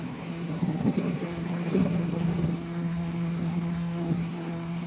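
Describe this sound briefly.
Construction-site noise.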